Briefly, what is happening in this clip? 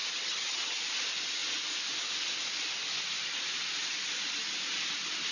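Steady, loud hiss of an automatic spray painting booth in operation: compressed-air spray guns and the booth's air handling running continuously.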